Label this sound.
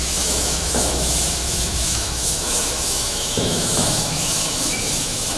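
chalkboard eraser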